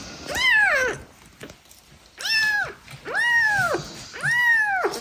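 A young kitten meowing four times, each cry rising and then falling in pitch, as it is held for eye drops.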